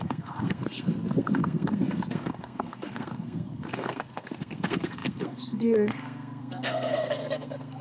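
Footsteps crunching across frozen snow and dry grass for the first five seconds or so. A low steady engine hum then sets in, and a short call from the wild turkey flock comes about seven seconds in.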